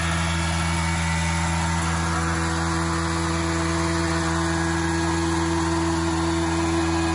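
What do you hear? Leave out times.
Motorcycle engine revved up and down during a burnout.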